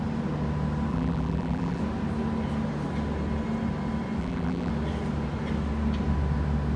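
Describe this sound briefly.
Kawasaki C151B electric multiple unit standing at the platform.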